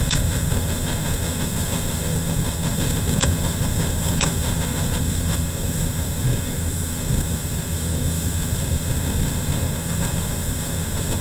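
Steady electrical mains hum, with three sharp computer-mouse clicks: one under half a second in, then two about a second apart around two and a half and three and a half seconds in.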